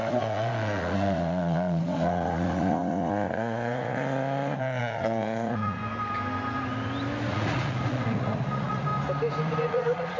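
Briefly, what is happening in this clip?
Škoda Favorit rally car's four-cylinder engine revving hard and changing gear, its pitch rising and dropping again and again.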